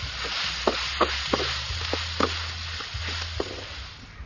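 Toad frog pieces and greens sizzling as they are stir-fried in a steel wok, with a spatula scraping and clinking against the metal about once or twice a second. The sizzle stops abruptly shortly before the end.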